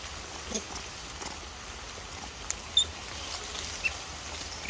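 A few faint short squeaks and small clicks, scattered and irregular, from young macaques picking through dry leaves on the ground, over a low steady hum.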